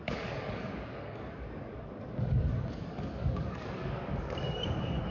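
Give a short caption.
Badminton rackets striking a shuttlecock in a rally, irregular sharp cracks with a short echo after each, along with footfalls and a few brief high squeaks of court shoes on the floor.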